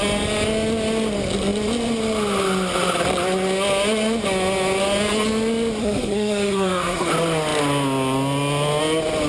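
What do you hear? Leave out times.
Two-stroke shifter kart engine at racing speed.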